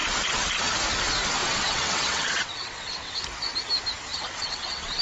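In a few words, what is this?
duck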